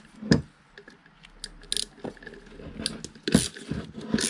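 Ratchet wrench clicking as it turns the screw of a clutch-spring compressor on a transmission clutch drum, with a few separate metal clicks at first and a denser run of ratchet strokes from about three seconds in.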